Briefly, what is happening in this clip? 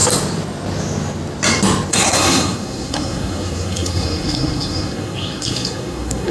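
Stainless steel kadai set down on a gas stove's metal pan support.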